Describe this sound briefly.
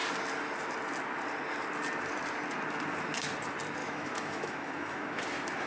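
Hands spreading and pressing sushi rice onto a sheet of nori: faint soft pats and scattered light taps over a steady low room hum.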